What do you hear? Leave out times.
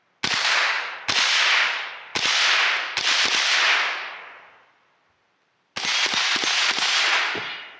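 Semi-automatic Smith & Wesson M&P 15-22 rifle in .22 LR, fired at targets.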